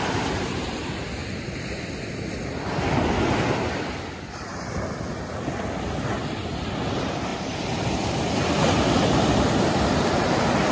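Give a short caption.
Ocean surf breaking and washing up a sandy beach, a steady rushing noise that swells and eases as each wave comes in.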